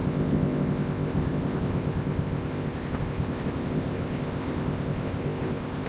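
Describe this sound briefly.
Steady wind rush over the microphone on a moving motorcycle, with the Honda CBR650R's inline-four engine running steadily underneath.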